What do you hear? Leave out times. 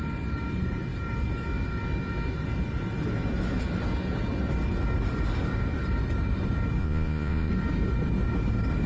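A train rolling past at close range, a steady heavy rumble of wheels on rail.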